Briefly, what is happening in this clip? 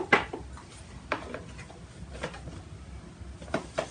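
Small cardboard gift boxes and packaging being handled and opened by hand.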